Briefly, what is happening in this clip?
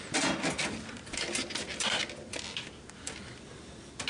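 Daewoo microwave oven being loaded and started: knocks and clatters as its door is opened and shut.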